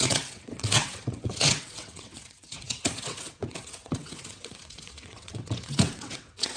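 Clear plastic shrink-wrap being ripped and peeled by hand off a box, crinkling continuously with several loud, sharp tears at irregular moments.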